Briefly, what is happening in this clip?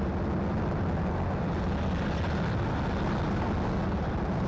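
Go-kart driving on an indoor track, heard from a camera mounted on the kart: a steady, loud rumble of motor, tyres and chassis vibration.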